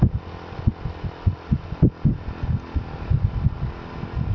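Wind buffeting the microphone of a moving motorcycle: irregular low thumps several times a second over a faint steady rush, as the bike climbs slowly.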